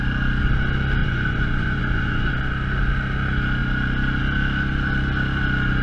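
Suzuki KingQuad 500 ATV's single-cylinder engine running at a steady pace in low range under the load of hauling firewood, with a steady high whine over the engine note.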